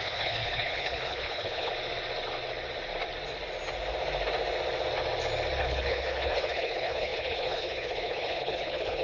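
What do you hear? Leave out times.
Railway rotary snowplow and the locomotives pushing it, running steadily as the rotor clears the line and throws snow.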